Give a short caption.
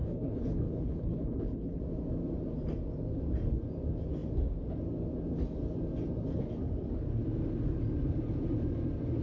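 Automated side-loader garbage truck running with a steady low rumble.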